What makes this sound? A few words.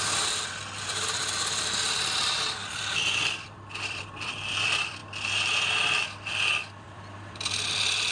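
wood lathe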